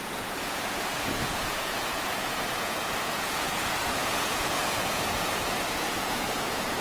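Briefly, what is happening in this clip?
Steady rushing of sea surf breaking on a sandy beach, mixed with wind on the microphone.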